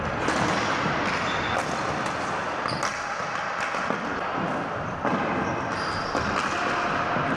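Ball hockey play on a hardwood gym floor: a string of sharp clacks and knocks from sticks striking the ball, the floor and each other, with shuffling feet and brief high shoe squeaks. The sound echoes through the gymnasium.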